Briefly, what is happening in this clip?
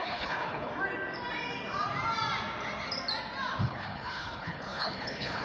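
A basketball bouncing on a hardwood gym floor during live play, among players' and spectators' voices calling out that echo around the gym.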